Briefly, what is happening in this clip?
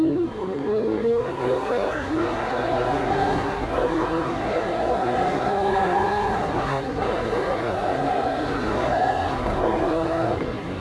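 Lamborghini Aventador's V12 with a Capristo cat-less straight-pipe exhaust, heard inside the cabin under hard acceleration.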